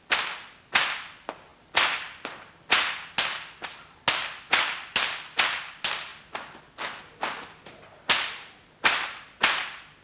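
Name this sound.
whip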